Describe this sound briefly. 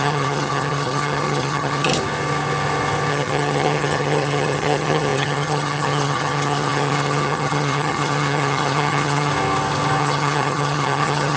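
Metal lathe running under power with its gear train and leadscrew turning, screw-cutting a thread on an EN16T steel stud: a steady mechanical hum with a few faint ticks.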